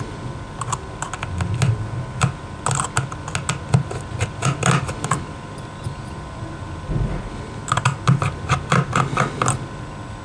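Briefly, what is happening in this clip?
Small precision screwdriver clicking and ticking against the tiny screws and metal bracket inside an iPhone 6 as the screws are undone. The light clicks come in several quick clusters.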